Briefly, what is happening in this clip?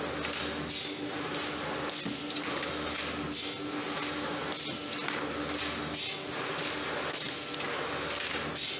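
ZDJ 1000 automatic-feed board slotting machine running.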